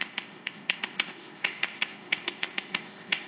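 A stick of chalk writing capital letters on a blackboard: an irregular run of sharp taps and short scrapes, about five a second, over a faint steady room hum.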